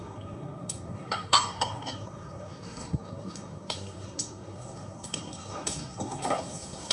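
Mustard and fenugreek seeds sizzling in hot sunflower oil in a pot, with scattered small pops and crackles throughout.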